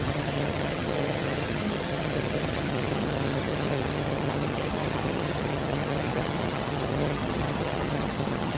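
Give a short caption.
Steady rushing of river water and a waterfall.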